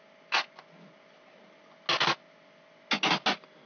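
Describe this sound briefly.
Scattered short clicks and taps from hands working at a desk, some single and some in quick clusters of two to four, over a faint steady electrical hum.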